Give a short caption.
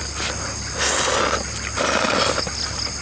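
Slurping and eating instant noodles.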